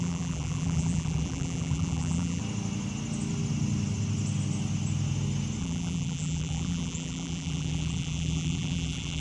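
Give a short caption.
A broadhead-tipped arrow hits a foam block archery target close by.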